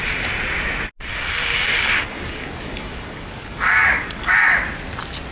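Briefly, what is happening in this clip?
Crows cawing in short runs of two or three calls, several times over, above a thin steady high tone.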